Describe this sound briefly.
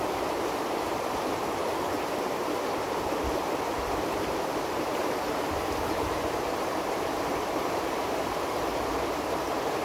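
Steady rush of a swift-flowing river.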